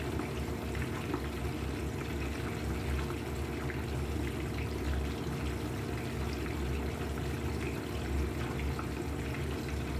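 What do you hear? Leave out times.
Whole fish deep-frying in a pan of hot oil: a steady, dense sizzle and crackle of bubbling oil, with a faint low hum underneath.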